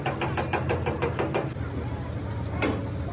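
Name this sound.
diesel engine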